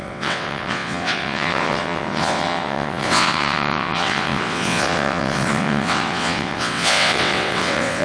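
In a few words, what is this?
ice skates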